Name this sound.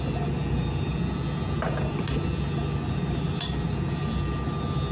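dishes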